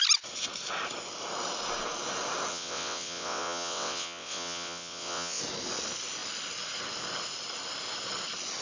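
Acetylene torch flame hissing steadily while bronze filler rod is melted onto hot steel in brazing. A brief high squeal right at the start.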